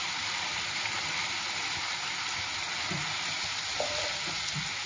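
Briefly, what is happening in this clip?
Wet ground onion-and-coconut masala paste sizzling steadily in hot oil in a nonstick kadhai, with a spatula scraping it out of a mixer jar and stirring it in.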